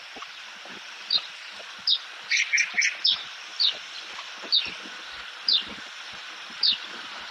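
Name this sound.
bird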